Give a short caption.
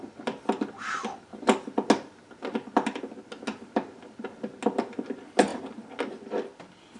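Irregular small clicks, taps and metal clatter as a carrying handle is unscrewed and worked loose from the case of a Magnemite portable tape recorder.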